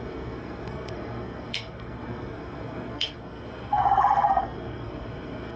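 African grey parrot making two sharp beak or tongue clicks about a second and a half apart, then a short buzzing rattle lasting under a second.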